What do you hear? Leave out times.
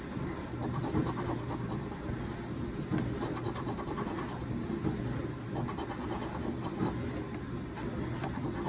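A coin scraping the latex coating off a paper scratch-off lottery ticket in rapid back-and-forth strokes, a continuous rough scratching.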